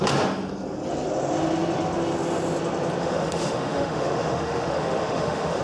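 Microwave oven door shut with one loud knock, then the 700 W microwave oven starts about a second later and runs with a steady hum and fan noise.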